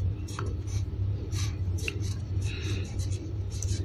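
Felt-tip marker writing on notebook paper: a run of short, irregular scratchy strokes as letters are drawn.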